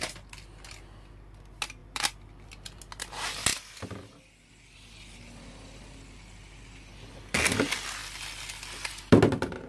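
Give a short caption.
Metal-rimmed battle spinning top knocking and scraping around a plastic basin.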